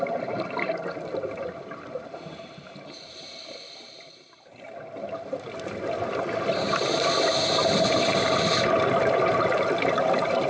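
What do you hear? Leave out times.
Scuba diver's breathing through a regulator underwater.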